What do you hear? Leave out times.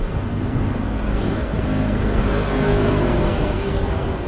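City street noise with a motor vehicle passing close by.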